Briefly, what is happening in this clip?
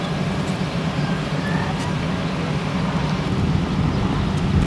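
Steady low hum of a stretch limousine's engine idling.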